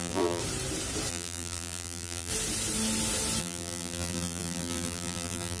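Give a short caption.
Wet spice paste poured into hot mustard oil and fried onions, sizzling steadily in the pan.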